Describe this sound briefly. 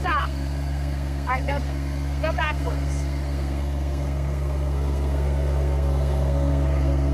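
John Deere sub-compact tractor's three-cylinder diesel engine running steadily while the loader works and the tractor drives.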